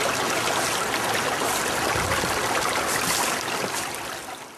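Small stream running over stones: a steady rush of flowing water that fades out near the end.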